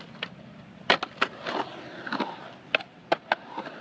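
Skateboard rolling on concrete, its wheels rumbling steadily, broken by several sharp, irregularly spaced clacks and knocks as the board and trucks strike the ramp.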